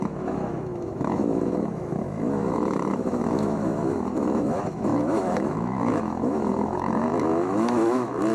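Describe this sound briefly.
Motorcycle engine being ridden hard, its pitch rising and falling constantly as the throttle is worked on and off.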